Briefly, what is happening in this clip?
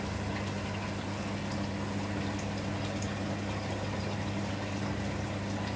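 Steady electric hum of an aquarium pump running.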